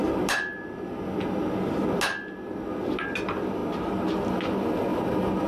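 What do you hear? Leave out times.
Hand hammer striking a glowing block of wrought iron on a steel anvil, forging it to shape. About a dozen spaced blows, each a sharp clank with a brief ring.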